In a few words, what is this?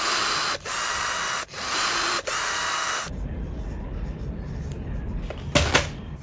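drill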